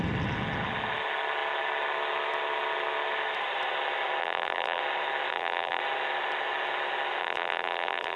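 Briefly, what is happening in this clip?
Ultralight trike in flight.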